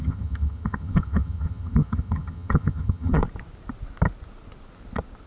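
Water splashing and sloshing against a half-submerged action camera's waterproof housing, heard muffled, with irregular low thumps and knocks. The loudest knocks come just under a second in and about three seconds in.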